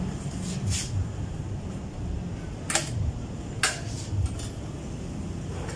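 Metal top cover of a DVR recorder being handled and fitted onto its chassis: about five sharp metallic clicks and taps, spread out, over a steady low background hum.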